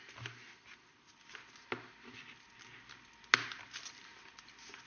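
Handling noise from multimeter test leads and probes being picked up and moved over a desk, with two sharp knocks about two and three and a half seconds in.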